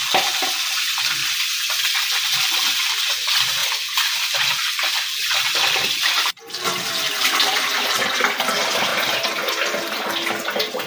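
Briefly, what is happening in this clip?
Tap water running steadily into a steel bowl of rice in a stainless-steel sink while the rice is rinsed and swished by hand.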